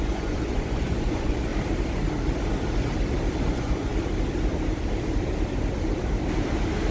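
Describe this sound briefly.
Steady low drone of the ferry MV Blue Puttees under way, mixed with wind buffeting the microphone.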